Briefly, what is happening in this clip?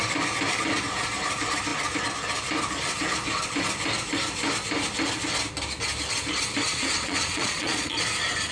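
Chopsticks stirring quickly in a stainless steel pot, clinking and scraping against the metal in a steady rhythm as tapioca starch thickens in boiling sugar syrup.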